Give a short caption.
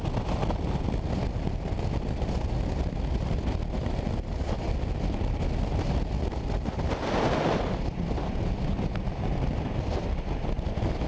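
Steady wind rush on the microphone of a motorcycle riding at highway speed, with engine and road noise underneath.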